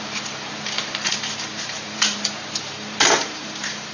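Kitchen scissors snipping open a cheese-sauce packet, with a few small clicks and a sharp knock a little after three seconds in, over a steady low hum.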